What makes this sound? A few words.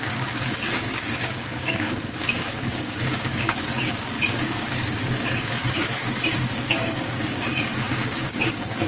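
stir-frying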